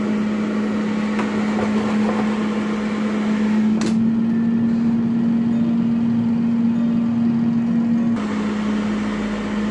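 Philips air fryer running, its fan giving a steady hum, with a single sharp click about three and a half seconds in.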